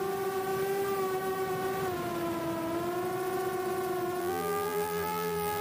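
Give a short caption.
Four HGLRC 1303.5 4500kv brushless motors of a small FPV quadcopter whining steadily in cruise, heard from a camera on board.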